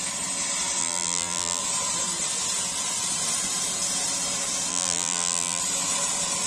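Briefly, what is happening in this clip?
Self-propelled chip spreader's engine and machinery running steadily, with a constant high whine and hiss over a low hum.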